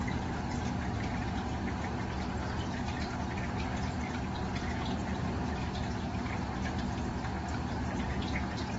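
Reef aquarium water circulating, a steady trickle with many small drips and splashes over a low, even pump hum.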